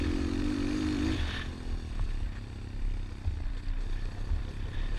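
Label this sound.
ATV engine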